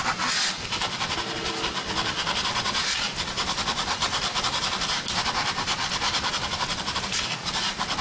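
Pen tip scratching on matte kraft card in quick, short back-and-forth strokes, a faint steady rasp, with a small tick about three seconds in and another about five seconds in.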